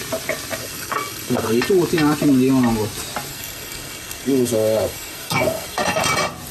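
Ackee and saltfish frying in oil in a pot while being stirred: a steady sizzle, with the spatula scraping the pot in long, low-pitched scrapes and knocking against it several times near the end.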